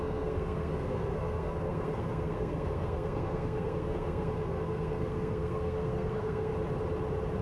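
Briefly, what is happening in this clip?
Heard from inside a New Flyer C40LF natural-gas transit bus cruising at freeway speed: the rear axle's gears give a steady whine (the axle 'singing') over the engine and road rumble. The pitch holds level, a sign of a constant road speed.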